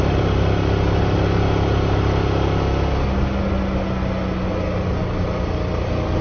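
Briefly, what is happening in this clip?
Honda X-ADV 750's parallel-twin engine with a stock muffler and an Akrapovic header, heard onboard while riding: a steady cruising drone with wind rush.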